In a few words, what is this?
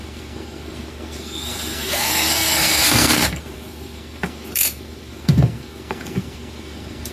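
cordless drill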